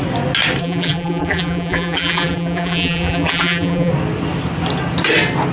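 A spoon clinks and scrapes against a glass bowl at irregular intervals, about once a second, as meat pieces are stirred and coated in a yogurt-and-spice marinade.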